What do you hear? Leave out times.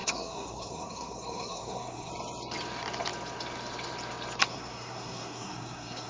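Water running in a reef aquarium's circulation over a steady low hum, with three sharp clicks.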